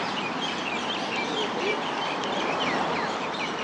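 Birds chirping and calling, a dense run of short chirps with a few quick falling whistles, over a steady background hum of city noise.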